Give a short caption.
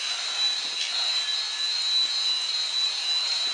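Battery-powered Rail King toy train running around its plastic track.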